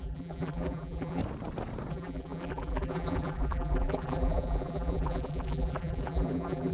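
Strong wind buffeting the microphone over the rushing, splashing water along the hull of a wooden cutter sailing fast and heeled over. It gets a little louder about halfway through.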